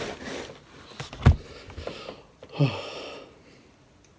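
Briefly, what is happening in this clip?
Plastic wrapping crinkling as VHS tapes are handled and unwrapped.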